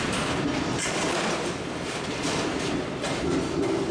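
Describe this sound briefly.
Batting-cage machinery rumbling and clattering steadily.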